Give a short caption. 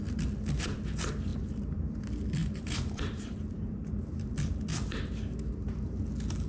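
Kitchen knife chopping an onion on a wooden cutting board: irregular sharp knocks of the blade striking the board, some in quick runs, over a faint steady low hum.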